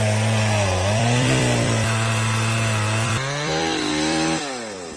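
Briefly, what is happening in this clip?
Stihl two-stroke chainsaw running at high revs while cutting through a fallen branch, its pitch dipping as the chain bites into the wood.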